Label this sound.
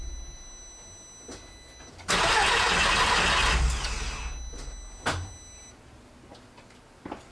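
car engine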